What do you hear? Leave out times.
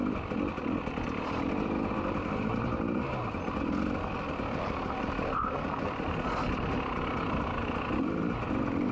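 Two-stroke enduro motorcycle engine heard from the rider's own bike.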